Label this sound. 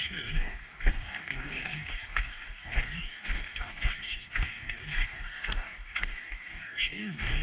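footsteps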